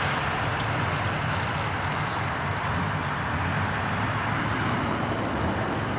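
Steady low engine hum under a constant rushing noise.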